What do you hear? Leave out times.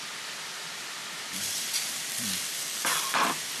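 Food sizzling on a hot camping grill over the steady rush of a nearby waterfall.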